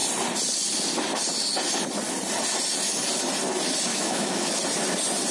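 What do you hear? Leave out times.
Passenger express train coach running steadily on the track, heard from its open door: a continuous rumble of wheels on rails with irregular clicks over the track and a rush of air past the doorway.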